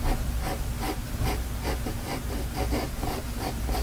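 Pencil scratching on paper in quick, repeated short strokes, several a second.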